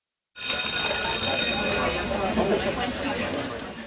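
A bell ringing with a steady high tone for just over a second, over a murmur of many voices chattering that carries on after the ringing stops.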